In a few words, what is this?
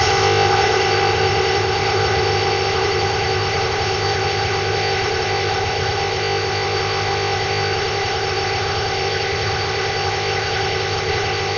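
CNC spindle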